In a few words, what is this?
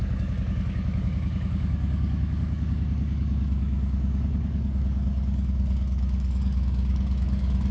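motorcycle engine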